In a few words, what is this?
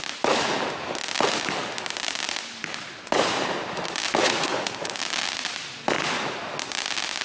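fireworks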